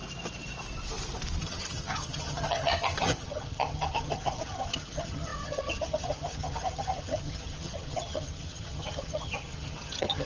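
Chickens clucking, a run of short pitched clucks strongest in the middle stretch, with a few sharp clicks, one about three seconds in and one near the end.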